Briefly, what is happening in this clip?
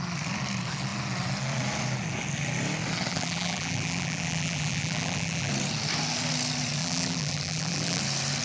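Several demolition derby cars' engines running and revving together, the pitch rising and falling as they drive and push through the mud.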